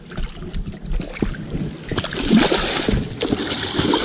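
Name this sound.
fish splashing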